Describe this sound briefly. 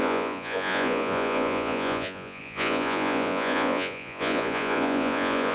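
Mountain bike rolling fast down a dirt trail: steady tyre noise on packed dirt with the clatter and knocks of the bike over bumps and rocks, dropping away briefly a few times.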